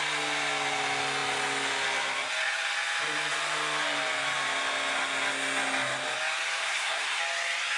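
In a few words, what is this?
angle grinder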